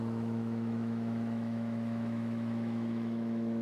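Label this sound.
lawn mower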